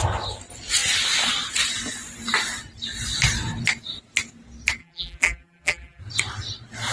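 Finger snaps, a run of about eight sharp snaps at roughly two a second starting about halfway in, made to call a puppy, after some soft rustling.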